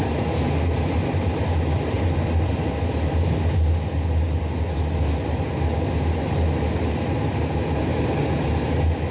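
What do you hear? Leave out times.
Škoda 15T low-floor tram running along the street, heard from inside the passenger cabin: a steady rumble of wheels on rails and running gear, with a few short knocks.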